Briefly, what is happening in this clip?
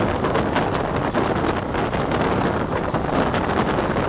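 Wind rushing over the microphone together with the running noise of an express train's coaches at speed, a steady rumble with irregular wheel-on-rail clicks, heard from the side of the moving train.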